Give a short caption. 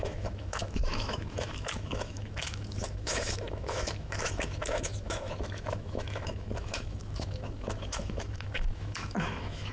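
Close-miked chewing of spicy instant noodles wrapped in a crisp lettuce leaf.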